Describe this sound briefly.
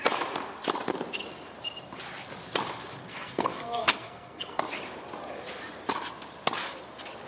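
Tennis ball in a baseline rally on a clay court.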